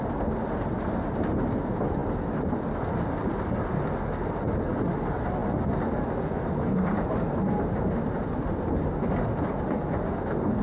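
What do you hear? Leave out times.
Steady rumble and rattle of a narrow-gauge field-railway passenger car rolling along 800 mm track, with scattered clicks from the wheels and the wooden car.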